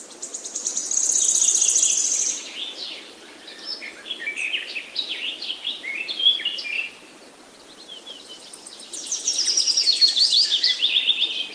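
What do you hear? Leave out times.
Songbirds singing.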